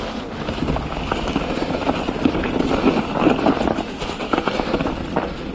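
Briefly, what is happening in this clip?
Mountain bike descending a rocky trail: tyres, chain and frame rattling over rocks in quick, irregular knocks and clatter.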